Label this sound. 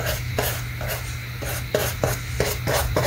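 paintbrush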